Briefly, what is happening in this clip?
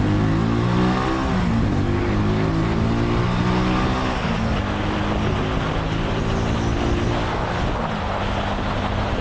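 Vitacci XMT 250 motorcycle engine and road rush slowing to a near-stop idle.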